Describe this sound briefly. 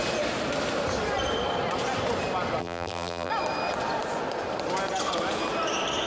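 Fencers' footwork on a piste over a sports-hall floor: a string of short thuds from stepping and stamping, with brief shoe squeaks, in a large echoing hall with indistinct voices in the background.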